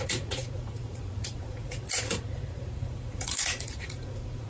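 Wrapping paper being handled, crinkling in three short rustles: near the start, about two seconds in, and about three and a half seconds in.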